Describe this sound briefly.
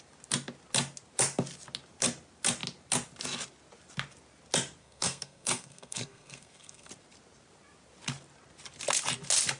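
Crunchy slime being pressed and poked by hand.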